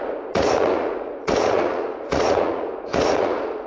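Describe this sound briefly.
Seekins Thunder Buddy AR-15 in 5.56mm, fitted with a muzzle brake, fired semi-automatically with M855 ball.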